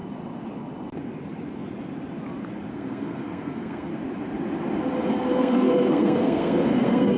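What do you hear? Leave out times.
City trams running on street track. The rumble of steel wheels on rail swells as a tram passes close by.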